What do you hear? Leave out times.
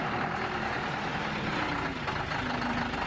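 Thaco Forland dump truck's diesel engine running steadily.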